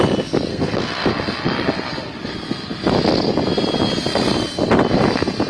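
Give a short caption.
GAUI X7 radio-controlled helicopter flying overhead.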